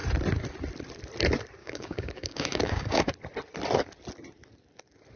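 Irregular rustling and buffeting bursts from wind and handling on a handheld camera's microphone, starting abruptly just after the start and dying down in the last two seconds.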